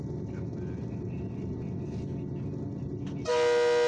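Steady rumble of a train running along the track, then about three and a half seconds in a locomotive air horn starts sounding a loud, steady chord of several tones, the warning for a level crossing ahead.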